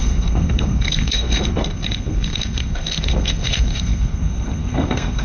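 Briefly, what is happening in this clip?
3x3 speedcube being turned by hand: a rapid, irregular clatter of plastic clicks.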